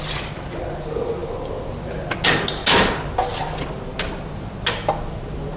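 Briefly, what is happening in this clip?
Scattered clicks and rustles of a steel tape measure and a cardboard template being handled against a glass window pane, over a steady low hum.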